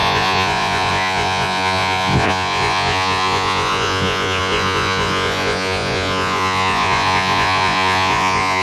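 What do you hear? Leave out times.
Massey Ferguson 240 tractor's three-cylinder diesel engine idling steadily.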